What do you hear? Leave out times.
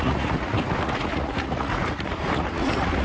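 Wind rushing over the microphone from a car moving at speed, mixed with the rumble of tyres and passing traffic.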